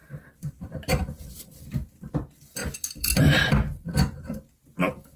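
Metal clinks and knocks of an adjustable wrench handled around a toilet supply-line fitting, as a supply nut is snugged up. A series of short, irregular clicks, the loudest a little past the middle.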